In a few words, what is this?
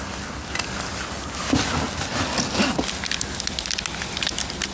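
coffee packet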